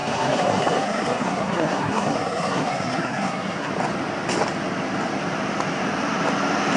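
2007 Ford Taurus sedan pulling slowly forward across a gravel lot: its engine running and its tyres on the gravel make a steady noise, with a few faint clicks.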